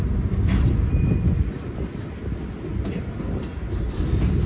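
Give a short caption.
Freight train of covered hopper cars rolling slowly past, steel wheels rumbling on the rails with a few brief thin wheel squeals.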